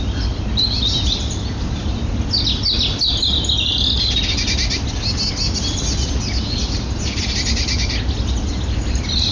Southcote Junction Reading UK - Trains, people and birds.
I set the mics on a path running beside the railway track just outside Reading. The conditions were good in that there was no wind and there were trains and people, and birds. Pluggies AB with foam add-ons into an old favourite Tascam.
England, United Kingdom, 15 January 2021, 11:23